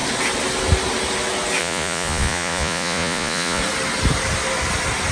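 Steady hum of a shop fan, with a few low thumps.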